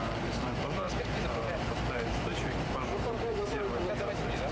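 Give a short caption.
A man speaking over loud, steady aircraft engine noise that runs without a break and masks much of his voice.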